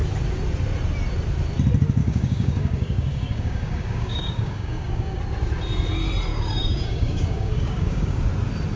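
Road traffic heard from a moving vehicle: a steady low engine and road rumble, with an engine getting louder about one and a half seconds in.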